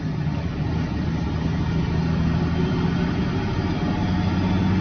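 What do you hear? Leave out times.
Detroit diesel engine of a Freightliner Classic log truck running at road speed, heard from inside the cab, its note easing off and coming back a couple of times. A steady hiss of tyres on the wet road lies underneath.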